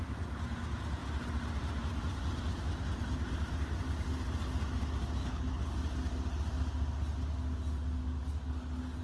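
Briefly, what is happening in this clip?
Diesel locomotive engine rumbling with a steady low hum, growing louder over the first two-thirds as it draws closer.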